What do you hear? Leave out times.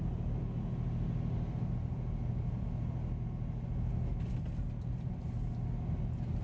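Semi truck cruising on the highway, heard from inside the cab: a steady low engine drone with road and tyre noise.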